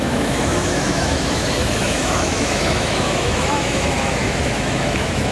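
Zipline trolley whirring along a steel cable, its high whine falling slowly in pitch as the rider passes, over steady outdoor noise and voices.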